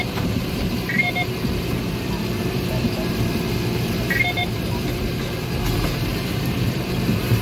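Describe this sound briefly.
John Deere 7530 tractor's six-cylinder diesel engine running steadily under load while ploughing, at an even pitch.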